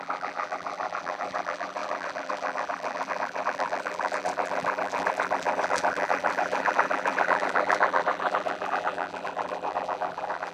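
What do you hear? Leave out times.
Wheeltappers DCC sound decoder in a Hornby City of Edinburgh model steam locomotive, playing a fast, even steam exhaust beat through a small speaker in the tender as the model runs.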